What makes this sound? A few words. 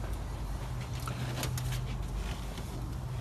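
background hum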